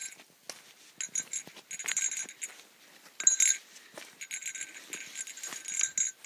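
Small metal bell tinkling on and off in clusters of jingles, with light clicks between.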